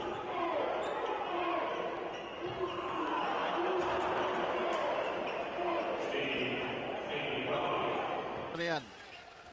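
Live basketball game sound in an arena: a ball bouncing on the hardwood among crowd noise and voices. The sound drops away near the end.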